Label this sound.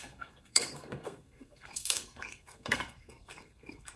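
crab shell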